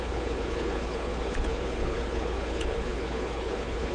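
Steady low hum and hiss of background noise, with two faint computer clicks about a second and a half and three seconds in, as a domain search is entered on a website.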